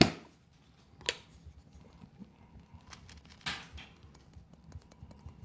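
Small metal manual coffee grinder being handled: three sharp clicks in quick succession, then faint scattered ticks, with a louder knock about a second in and another about three and a half seconds in.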